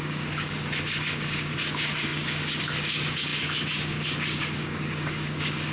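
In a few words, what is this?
cat paws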